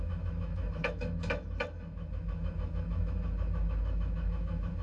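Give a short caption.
Race car engine running steadily, heard from inside the gutted, roll-caged cabin.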